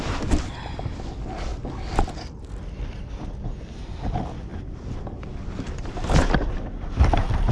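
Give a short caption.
Low rumble of wind buffeting a body-worn camera's microphone, with scattered knocks and rustles from the angler handling his baitcasting rod and gear in the kayak.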